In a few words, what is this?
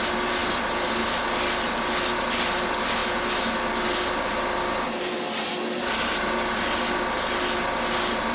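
airbrush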